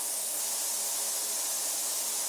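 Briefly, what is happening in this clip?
Steady hiss from an industrial ultrasonic cleaning tank running, with a faint hum beneath it.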